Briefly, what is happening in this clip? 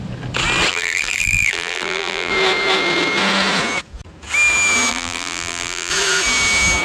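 DeWalt 20V XR cordless drill turning a deburring reamer bit to open up bolt holes in steel plate, with a steady whine.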